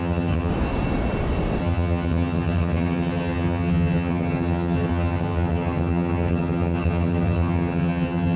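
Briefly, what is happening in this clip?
Steady distant jet airliner engine noise.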